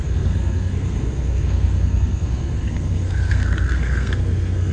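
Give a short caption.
A steady low rumble.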